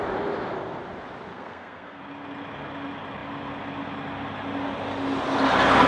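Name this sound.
truck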